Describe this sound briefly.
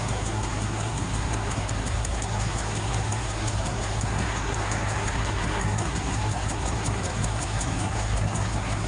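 Several vintage tractor engines running steadily at low speed as small grey Ferguson tractors drive slowly past in a line, a continuous low drone.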